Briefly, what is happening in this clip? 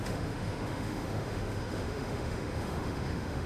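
Steady low rumbling background noise of an indoor shopping mall, with a faint steady high whine.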